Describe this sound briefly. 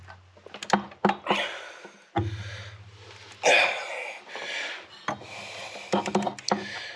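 A man muttering and grunting indistinctly while he works, with scattered sharp clicks and knocks of metal tools against the engine.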